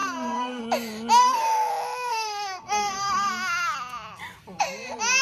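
Six-month-old baby crying hard in long, high wails, breaking off for breath a few times: crying in pain after a vaccination injection.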